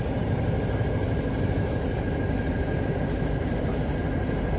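Large tractor diesel engines running steadily, a low continuous drone with a thin steady whine above it.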